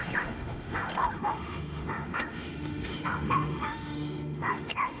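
A dog barking over and over in short, separate barks, over a steady low hum. Two sharp clicks come midway and near the end.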